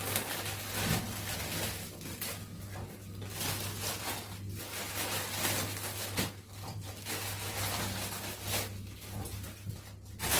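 Thin plastic produce bags crinkling and rustling as green peppers are pulled out of them by hand, in irregular spells with brief pauses.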